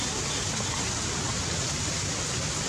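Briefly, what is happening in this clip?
Outdoor forest ambience.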